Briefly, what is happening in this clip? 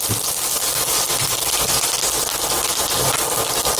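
Chopped garlic and curry leaves sizzling and crackling in hot oil in a nonstick frying pan, the garlic fried to a light golden colour. A silicone spatula stirs through it, with soft irregular knocks against the pan.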